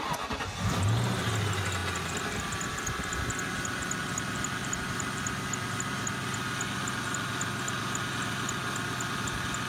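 Ford Mustang engine running, with a bad idler pulley bearing in the accessory belt drive making a steady mechanical whir and a quick, regular high tick about three times a second.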